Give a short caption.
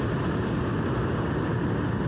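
Hot-air balloon's propane burner firing overhead: it cuts in suddenly with a loud, steady rushing blast that does not let up.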